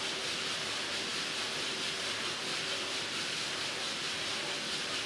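A 240 hp stationary diesel engine driving a brick factory's machinery through large flywheels and transmission belts, running steadily: a loud, even mechanical noise with a fast, dense ticking.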